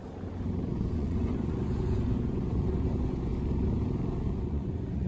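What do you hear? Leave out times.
Sailboat's auxiliary engine running steadily under way as the boat motors straight into the wind, a low hum with wind and water noise over it.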